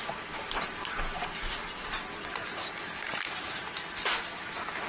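Scattered light ticks and clicks with faint peeping from newly hatched chicks inside a plastic egg incubator.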